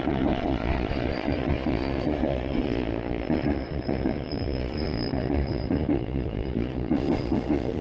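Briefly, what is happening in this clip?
Container freight train passing close by: a long run of loaded flat wagons rolling over the rail joints with a steady, rhythmic clickety-clack.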